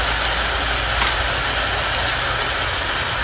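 Jaggery syrup boiling in a pan: a faint, steady bubbling hiss over a low hum.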